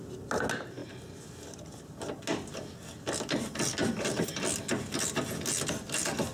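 A single knock just over half a second in. Then a hand ratchet clicks in quick strokes, about four a second, as it backs out the lower strut bolt.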